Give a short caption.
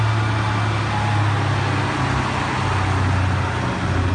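Vintage fire engines' engines running with a steady low drone as they drive past one after another.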